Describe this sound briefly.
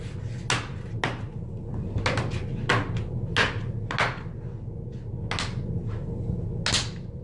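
The plastic screen bezel of an Acer Aspire ES 15 laptop snapping back onto the lid as its clips are pressed home.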